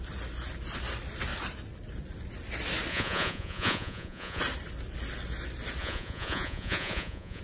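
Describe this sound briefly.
A Shih Tzu tearing and chewing a sheet of thin tissue paper with her teeth: irregular paper rustling, crinkling and ripping throughout.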